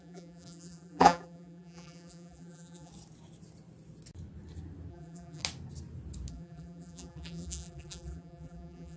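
Small handling sounds of hands working with model plant parts: one sharp click about a second in, then scattered lighter clicks and rustles, with a low hum underneath in the second half.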